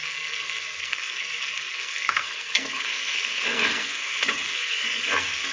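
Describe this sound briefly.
Ground masala paste sizzling as it fries in hot oil in a pressure cooker pot.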